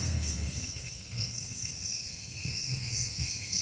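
Insects chirping steadily: a continuous high-pitched whine with a pulsing chirp repeating beneath it, over a low rumble.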